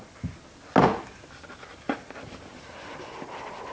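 Cardboard packaging being handled on a hardwood floor: one sharp knock about a second in, as a small cardboard box is set down, with a couple of softer taps and light rustling after.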